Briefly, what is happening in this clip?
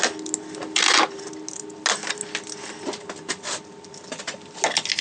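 Scattered clicks, taps and light metallic knocks of hoses, clips and connectors being handled and refitted in a Mazda RX-8's engine bay.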